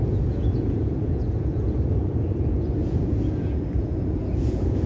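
Steady low outdoor rumble, with a few faint high chirps and a brief hiss about four seconds in.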